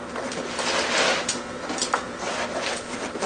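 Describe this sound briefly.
Padding sleeve being worked by hand around a bicycle crankset and chainring.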